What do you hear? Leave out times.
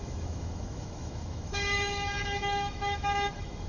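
A car horn honking over a steady low traffic rumble.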